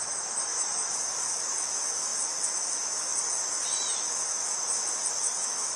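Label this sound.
insects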